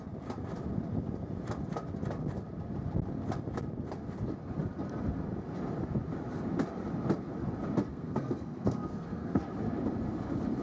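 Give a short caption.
Railway carriage running on jointed track: a steady rolling rumble with sharp clicks in quick groups as the wheels pass over rail joints, heard from inside the moving coach.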